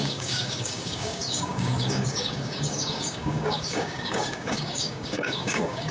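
Small birds chirping, with a few light metal clicks and knocks in the second half as a scooter swing arm is handled and fitted against the rear wheel.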